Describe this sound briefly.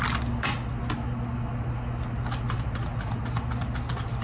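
A deck of tarot cards being shuffled by hand: soft card slides and light taps.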